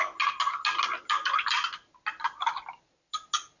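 A utensil stirring a sour-cream gravy mixture in a container, rapid light clicks against its side that thin out after about two seconds, ending in two last taps.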